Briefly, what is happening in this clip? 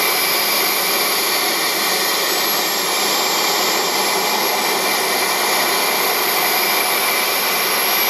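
Small JetCat 160SE model jet turbine running steadily on the ground, heard from inside the model's cockpit: an even rushing whine with high whistles that drift slowly up and down in pitch, with no spool-up.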